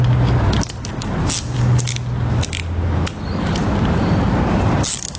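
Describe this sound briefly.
Small ratchet with a 7 mm socket clicking irregularly as a worm-drive hose clamp on a kart engine's coolant hose is backed off.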